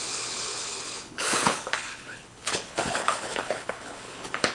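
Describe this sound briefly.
Breath blown by mouth into the valve of a Klymit inflatable seat cushion.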